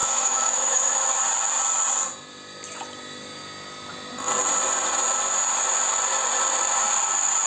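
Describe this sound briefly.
REX bench grinder grinding a lathe tool bit, loud with a steady high whine.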